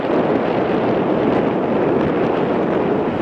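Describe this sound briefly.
Steady, loud roar of a twin-engine widebody jet airliner's turbofan engines on the runway, mixed with wind on the microphone.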